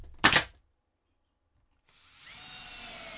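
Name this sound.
drill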